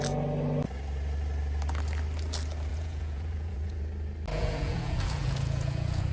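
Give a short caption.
A car rolling slowly over objects on asphalt, its engine a low, steady hum.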